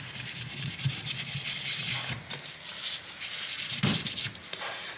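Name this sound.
wiping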